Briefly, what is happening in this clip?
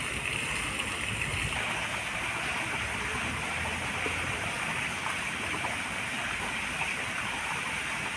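Steady splashing of water from a garden fountain falling into a koi pond.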